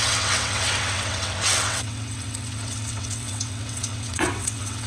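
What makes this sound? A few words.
frying food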